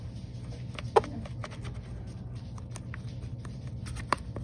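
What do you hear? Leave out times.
Paintbrush dabbing and scraping against a textured painted surface: scattered light taps and scrapes over a steady low hum.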